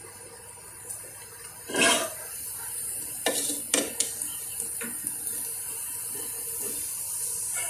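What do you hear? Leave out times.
Metal perforated skimmer clinking and scraping against a cooking pot and a glass baking dish while rice is scooped across, with scattered sharp knocks.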